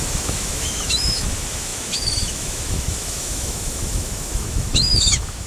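Gulls calling with three short cries, about a half, one and a half and four and a half seconds in, over low wind buffeting the microphone and surf.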